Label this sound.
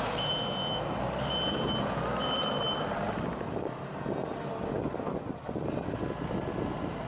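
track loader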